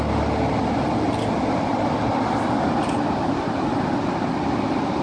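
Heavy ocean surf breaking on a beach: a steady wash of breaking waves and white water, with most of the sound low-pitched.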